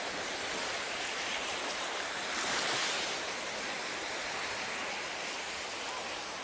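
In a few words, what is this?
ocean waves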